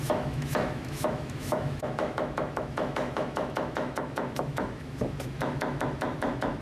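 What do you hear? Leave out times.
Kitchen knife rapidly slicing zucchini on a cutting board.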